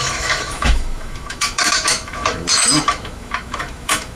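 Irregular metal clicks and clinks from a threaded-rod string clamp, its steel washers and nut knocking and scraping against the string jig's rail as it is fitted by hand. There are clusters of clicks about two and three seconds in, and a single sharp click near the end.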